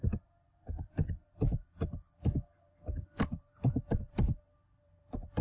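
Computer keyboard being typed, about fifteen dull single keystrokes at an uneven pace, with a faint steady hum underneath.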